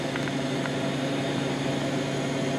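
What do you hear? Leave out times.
Domestic cat purring steadily, very close to the microphone, over a constant background hum.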